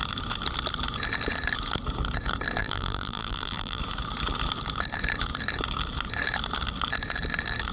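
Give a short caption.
Steady rushing noise of wind and heavy rain striking a camera mounted on the outside of a moving car, over a low rumble of the car and its tyres on the wet road.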